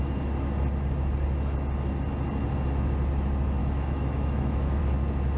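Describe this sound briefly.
Tecnam P2002 JF's Rotax 912 four-cylinder engine and propeller droning steadily at cruise power in level flight, a loud, even hum with no change in pitch.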